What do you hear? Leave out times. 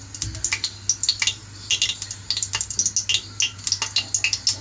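Hot refined oil crackling and spitting in a kadhai on a gas stove, hot and ready for frying.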